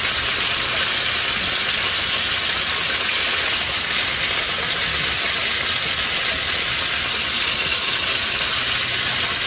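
Fish fillets in cornmeal breading frying in a pot of hot oil at about 360–375 °F, a steady sizzle with fine crackles.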